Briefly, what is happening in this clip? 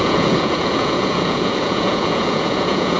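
Upright canister gas stove burning steadily with an even hiss under a lidded MSR Titan titanium kettle, the water inside at about 99 °C and just coming to the boil.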